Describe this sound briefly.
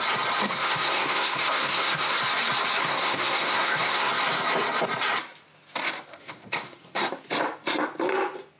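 Hand-sanding a hardened steel knife blade with a flat abrasive block.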